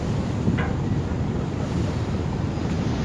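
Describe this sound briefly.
Steady wind rushing on the microphone over river water wash, with a steady low rumble underneath.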